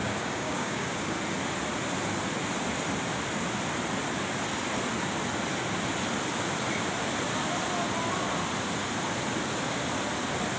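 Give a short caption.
Steady rushing of a fast mountain river, the Bhagirathi, running over rapids.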